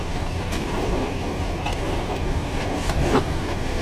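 Steady rush of small waves lapping along a gravel lakeshore, with a few light clicks and a low rumble of wind on the microphone in the second half.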